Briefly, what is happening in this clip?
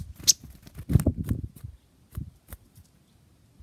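Scattered sharp clicks and taps.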